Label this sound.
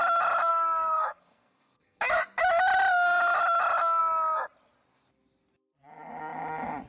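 rooster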